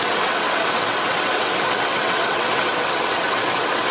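Steady, unbroken machine and air noise from a running lab-scale blown film line.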